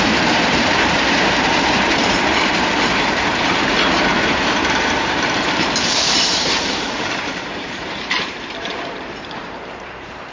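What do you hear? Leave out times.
A Class 37 diesel locomotive (English Electric V12 engine) hauling an engineering train slowly past.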